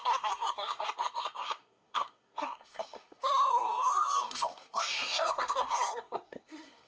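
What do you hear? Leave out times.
Baby belly-laughing hard in high-pitched peals, with a long run of laughter and a held, wavering squeal, broken by short pauses for breath.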